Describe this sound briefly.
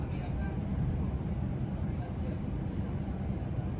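Cabin of an electric passenger train running at speed: a steady low rumble of wheels on rail.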